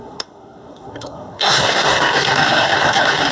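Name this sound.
scooter engine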